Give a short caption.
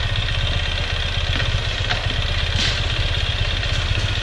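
Ural sidecar motorcycle's flat-twin engine idling steadily.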